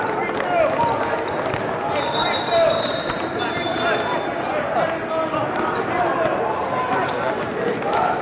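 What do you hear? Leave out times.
Basketball game in a large hall: a ball bouncing on the court under a steady hum of many voices, with repeated short high-pitched squeals.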